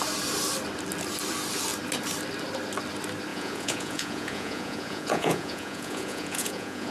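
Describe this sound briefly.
Scissors snipping the ends of rolled newspaper tubes: a few short, sharp snips and clicks spread out.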